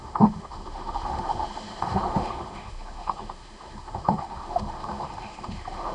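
Plastic fishing kayak sitting in moving creek water, with several short hollow knocks against the hull over a steady background of water and wind.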